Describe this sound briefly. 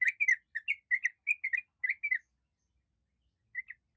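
Yellow-vented bulbul (trucukan) singing a long 'ropel'.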